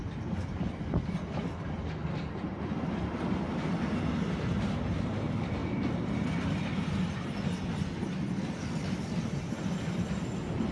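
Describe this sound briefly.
Intermodal freight train's container flat wagons rolling past close by: a steady rumble with the wheels clattering over rail joints.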